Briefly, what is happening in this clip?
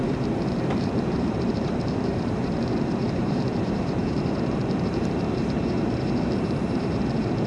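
Steady cabin noise inside an Airbus A330-300 in the climb after takeoff: a low, even rush of engines and airflow.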